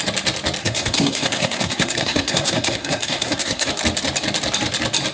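Electric hand mixer running steadily with a rapid, even clatter, beating eggs into a chocolate, milk and oil batter until it thickens and turns bubbly.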